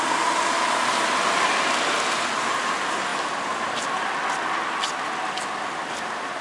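Road traffic on a city street: cars passing with a steady tyre and engine noise that slowly fades. A few light clicks come over the second half.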